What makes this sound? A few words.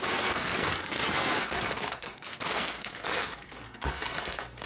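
plastic bag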